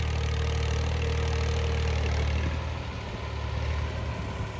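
Massey Ferguson 240 tractor's three-cylinder diesel engine running steadily under load while pulling a zero-till seed drill, with a deep, even hum. Its note changes a little past halfway.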